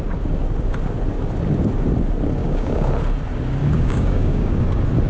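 Wind buffeting the microphone over the steady low rumble of a Toyota FJ Cruiser driving on a dirt road, with a few faint ticks. The engine note rises briefly a little before four seconds in.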